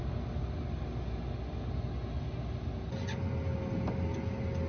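Heavy farm machinery engine running steadily with a low rumble. About three seconds in, the sound changes abruptly: a steady whine comes in, with a few clicks.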